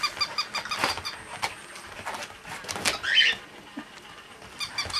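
Battery-operated plush toy dog running with a fast, even chirping that stops a little over a second in and starts again near the end. A Pomeranian tussles with the toy, adding scattered knocks and a brief squeal.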